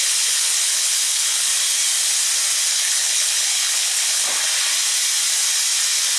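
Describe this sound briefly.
LMS Black 5 steam locomotive 44806 hissing steam loudly and steadily as it starts away with its train.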